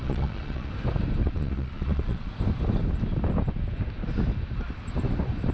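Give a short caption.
Wind buffeting the microphone of a camera riding on a moving vehicle, a constant uneven rumble with vehicle and road noise underneath.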